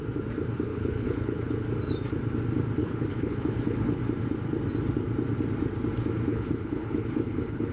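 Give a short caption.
Twin six-cylinder Daihatsu marine diesel engines of a large river passenger launch running steadily at cruising speed, with a fast, even rhythmic throb.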